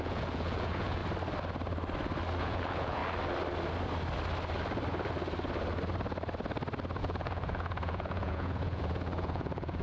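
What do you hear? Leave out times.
NH90 helicopter hovering low and descending to land, its main rotor and twin turboshaft engines giving a loud, steady hum.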